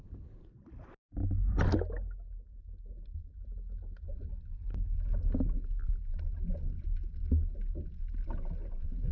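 Muffled sound through an underwater camera: a steady low rumble of moving water with scattered clicks and crackles. There is a short cut-out about half a second in, and a louder splashy rush just after it.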